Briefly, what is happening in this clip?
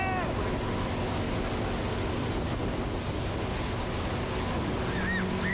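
Motorboat running at speed while towing a tube, with the rush of its churning wake and wind on the microphone.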